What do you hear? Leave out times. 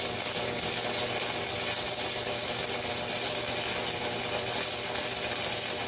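Wire-feed welder's arc crackling steadily as it lays a weld on steel.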